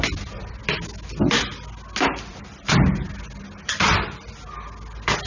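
Footsteps going down stone stairs, about one step every two-thirds of a second, with one heavier step a little past the middle.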